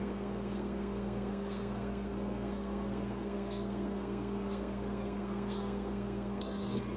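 Meade AutoStar II hand controller giving one short, high-pitched beep about six and a half seconds in. The beep signals that the telescope has finished slewing to its alignment star and is waiting for ENTER. A steady low hum runs underneath.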